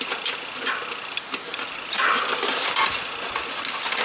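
Scattered light clicks and rustling of wires being handled as push-on wire connectors are fitted to the terminals of a heat pump's run capacitor.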